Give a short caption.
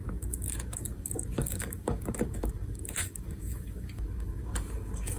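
Hands opening a cardboard screen-protector box and handling the glass protector with its paper and plastic wrappings: scattered light taps, rustling, and tearing of paper and film.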